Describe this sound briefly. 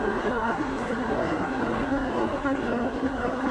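JR East 205 series electric train running at a steady speed, heard from inside the front car behind the cab: constant running noise with a steady hum.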